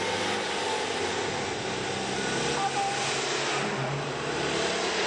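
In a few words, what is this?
car engine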